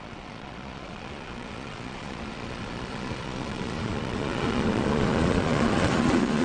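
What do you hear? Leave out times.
XPT diesel passenger train arriving and rolling past.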